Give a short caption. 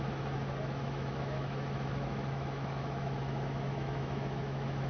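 Helicopter cabin noise in steady cruising flight: the engine and rotors' constant low hum under an even rush of air, unchanging in pitch and level.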